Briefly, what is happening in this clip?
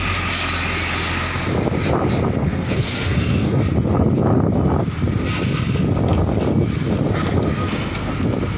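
Diesel engines of tractor-trailer container trucks running as they manoeuvre at low speed.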